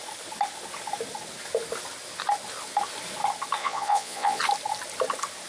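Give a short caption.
Water buffalo drinking from a shallow stream: wet slurping and sucking sounds in quick, irregular gulps.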